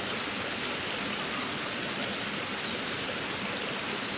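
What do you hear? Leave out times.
A stream or brook running steadily, with small birds chirping briefly now and then.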